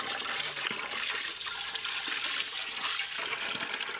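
Water from a hose pouring steadily into a large aluminium pot, a continuous splashing rush, as basmati rice is washed in it.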